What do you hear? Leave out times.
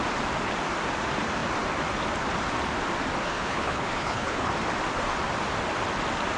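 Campfire of burning logs and embers giving a steady hiss, with a few faint crackles.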